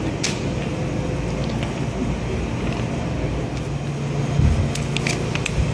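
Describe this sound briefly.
Steady low mechanical hum of an airport terminal hall.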